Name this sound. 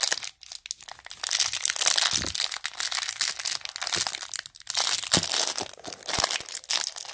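plastic wrapper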